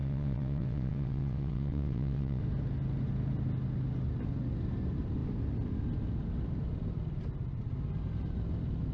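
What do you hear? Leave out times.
1982 Honda GL500I's water-cooled V-twin engine running steadily as the motorcycle cruises along the road.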